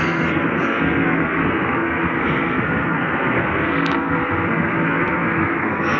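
Steady noisy din of a working container terminal, with a low hum from engines and machinery running under it.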